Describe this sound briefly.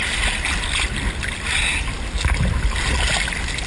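Sea water sloshing and splashing around a kiteboarder floating beside his collapsed kite, with a few sharp knocks as he handles the lines and gear.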